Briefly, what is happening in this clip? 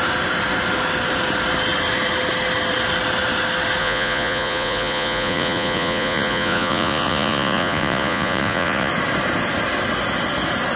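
Vacuum cleaner running steadily, its nozzle sucking gunk out of the rain-well drain hole in a car body, with a loud rush of air.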